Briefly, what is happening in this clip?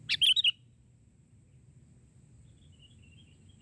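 Sooty-headed bulbul singing: three loud, short bursts of quick bubbly notes.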